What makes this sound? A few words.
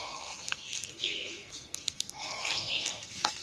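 bird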